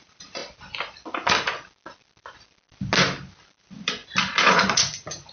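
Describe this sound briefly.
Hard plastic Lego pieces clicking and knocking as a model is handled on a wooden table.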